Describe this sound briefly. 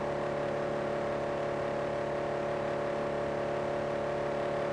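Wood chipper's engine running at a steady speed.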